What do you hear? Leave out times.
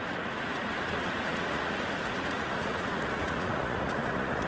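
Steady rushing of surf washing in over flat sand, mixed with wind on the microphone.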